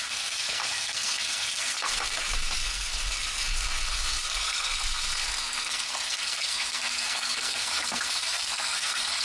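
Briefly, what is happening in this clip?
Eggs and green peppers frying on a hot iron griddle plate.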